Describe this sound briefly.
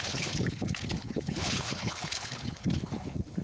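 Wind buffeting the microphone, with water sloshing against the hull of a small outrigger boat at sea.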